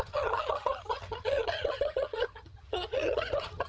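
A person laughing hard in quick, high-pitched ha-ha-ha pulses, about five a second, in two long runs with a short breath between them.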